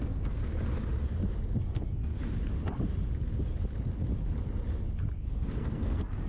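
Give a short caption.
Wind buffeting the microphone of a helmet camera on a mountain bike rolling downhill over a dirt trail, with many short clicks and knocks from the tyres and the bike rattling over rough ground.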